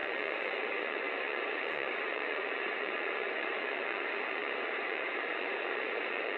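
Steady, even hiss of static from a Uniden Bearcat CB radio receiving on AM channel 6, with no voice on the channel.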